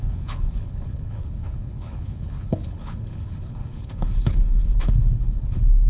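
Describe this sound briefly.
Tennis rally.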